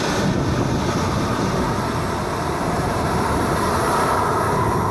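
Boeing 737-800's CFM56-7B jet engines running at taxi power as the airliner turns at the runway end, its exhausts swinging toward the listener. A loud, steady jet rumble, with a whine that grows stronger around three and a half seconds in.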